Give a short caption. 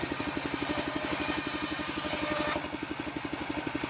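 Homemade circular sawmill ripping waru wood into battens.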